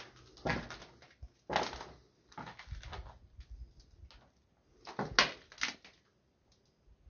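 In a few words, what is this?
footsteps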